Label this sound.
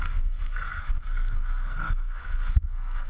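dirt bike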